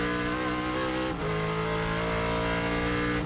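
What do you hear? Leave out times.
Race-prepared Chevrolet Nova's engine, heard from inside the cockpit under hard acceleration, climbing in pitch through the gears with quick upshifts.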